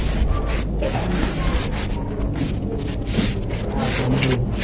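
Rustling and rubbing handling noise, with faint indistinct voices in the background.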